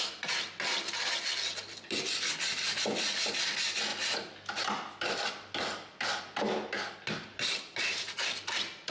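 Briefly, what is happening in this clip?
Hand wire brush scrubbing the rusty bare-steel inner wing panel of a Volkswagen T4 Transporter.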